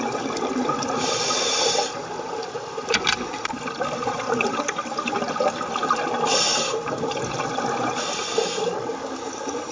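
Underwater recording: a steady crackling background with three short hissing bursts of bubbles. Two sharp knocks about two and a half seconds in are the loudest sounds.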